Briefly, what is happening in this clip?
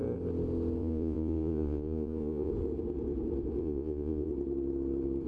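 Motorcycle engine heard from the rider's helmet while riding.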